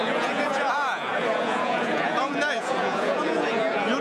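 Party crowd chatter: many people talking at once in a large room, a steady hubbub of overlapping voices.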